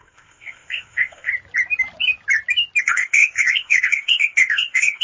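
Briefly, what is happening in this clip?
Yellow-vented bulbul (trucukan) singing.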